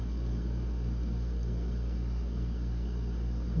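A steady low machine hum with an even throbbing pulse about three times a second: background noise from around the house.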